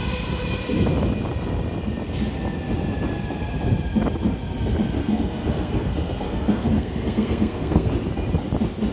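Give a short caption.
Container wagons of a long freight train rolling past at speed, the wheels clattering over the rail joints in a continuous rumble.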